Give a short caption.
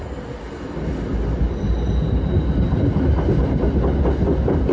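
NJ Transit train, an ALP-46 electric locomotive hauling coaches, pulling out of the station and rolling past: steel wheels rumbling and clicking over the rail joints.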